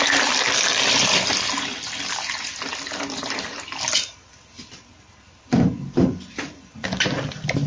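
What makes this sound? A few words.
soap lathering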